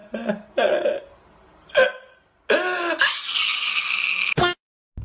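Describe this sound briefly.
A man crying: a run of short sobbing gasps.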